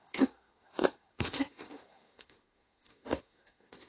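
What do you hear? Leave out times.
Foam bead slime being stretched and squeezed by hand.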